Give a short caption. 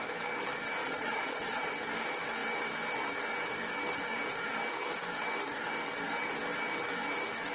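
Bosch electric hand mixer running steadily, its beaters whipping eggs and sugar in a stainless steel bowl until foamy: an even motor whine with a thin high tone over it.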